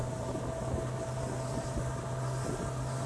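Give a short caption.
Outboard motor running steadily at speed while towing, over wind buffeting the microphone and the rush of the wake.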